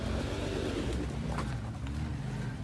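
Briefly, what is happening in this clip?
Polaris RZR XP 1000 side-by-side engine revving up and dropping back again and again as it crawls over boulders.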